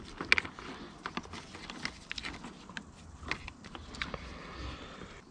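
Scattered light clicks and taps of tools and small metal and plastic parts being handled while wiring to an ATV battery's negative terminal. The sharpest click comes about half a second in.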